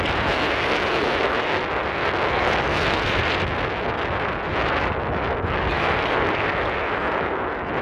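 Wind buffeting the microphone in a steady rumbling hiss, with a brief louder gust near the end.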